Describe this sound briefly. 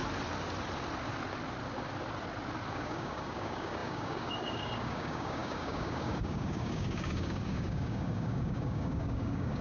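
Motorcycle engines and street traffic running steadily on rain-soaked roads, with tyres swishing through standing water.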